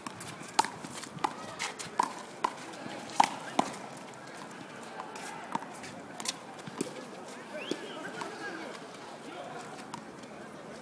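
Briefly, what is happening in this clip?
A handball rally: sharp smacks of the small rubber ball off hands.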